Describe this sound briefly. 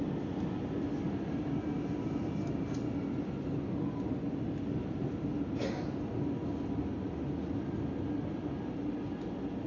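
CPTM Line 13 electric commuter train running along the track, heard from inside the carriage.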